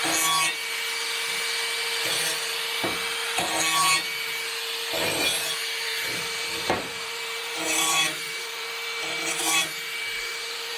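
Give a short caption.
5-inch angle grinder grinding the square-cut end of a steel section to a curve so it fits a round pipe: the motor runs at a steady pitch while the grinding noise swells and drops as the disc bites.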